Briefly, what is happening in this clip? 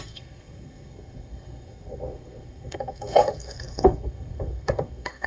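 Metal chopsticks clicking against a waffle maker's cooking plates.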